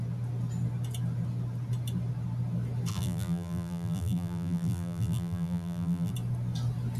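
Computer mouse clicking at irregular intervals, with a steady low hum underneath.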